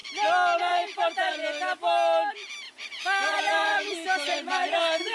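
High-pitched voices singing a sports fan chant. Two sung phrases with a short break about two and a half seconds in.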